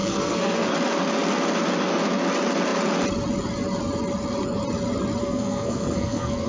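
A steady hiss-like noise with a constant hum running under it; about three seconds in, it cuts to a quieter, lower rumbling ambience.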